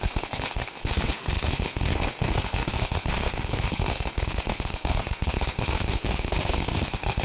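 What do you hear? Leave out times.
Piromax PXF214 firework fountain battery burning with a steady hiss of sparks.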